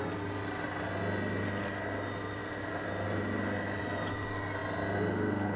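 Freund SPIR-A-FLOW fluid-bed granulator dryer running, a steady machine noise with a constant high whine and low hum. Near the end comes a brief hiss, and the machine noise then cuts away as it is switched off.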